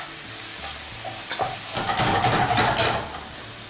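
Small chicken pieces frying and sizzling in a pan while a wooden spatula stirs and scrapes them. About two seconds in, the stirring gets busier and louder for about a second, then eases back to a steady sizzle.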